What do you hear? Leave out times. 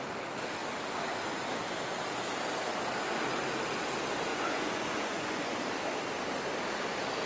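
Distant city traffic noise heard from high above: a steady rushing that grows slightly louder.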